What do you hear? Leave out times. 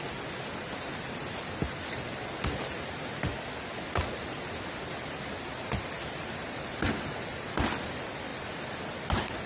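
Benman survival axe with a 600 g carbon-steel head chopping into a log.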